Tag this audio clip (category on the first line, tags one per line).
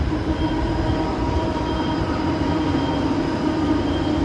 Sound effects > Vehicles
field-recording
tram
Tampere